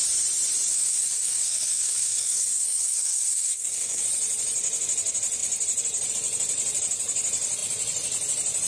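Compressed air hissing loudly from a pump hose into a motorcycle's tubeless tyre as it is inflated. About halfway through, the hiss takes on a fast, even pulsing.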